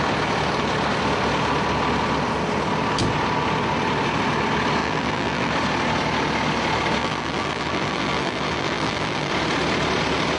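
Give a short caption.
Fire engine's diesel engine running steadily at idle.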